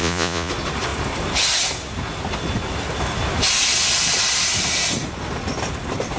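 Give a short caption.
Steam locomotive running at speed, heard close to its cylinders.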